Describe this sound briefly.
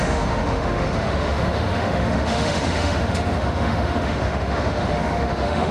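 BNSF diesel freight locomotives crossing a steel truss bridge with a loud, steady rumble.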